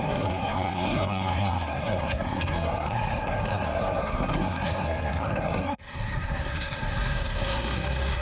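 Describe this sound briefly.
Homemade go-kart's small engine running steadily as the kart is driven, heard close up from the frame.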